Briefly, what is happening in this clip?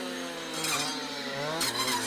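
Two-stroke clearing saws (brush saws) running. One revs up and down over and over as it cuts through brush, over another engine held at a steady speed.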